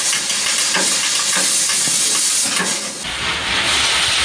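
Ratchet strap being ratcheted tight, a quick irregular run of clicks from its ratchet handle over a steady high hiss. The clicks stop about three seconds in, leaving the hiss, and a dull thump comes just before the end.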